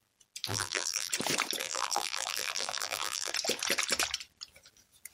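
Liquid sloshing and rattling in a small plastic toy baby bottle shaken hard by hand, mixing the doll's juice. It starts about half a second in and goes on for about four seconds before stopping.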